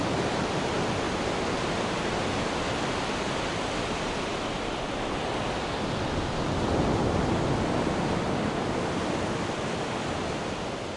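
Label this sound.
ambient noise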